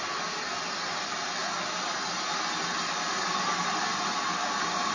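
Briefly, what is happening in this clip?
Small steam tank locomotive approaching at low speed, a steady rushing noise with no clear beat that grows steadily louder as it comes nearer.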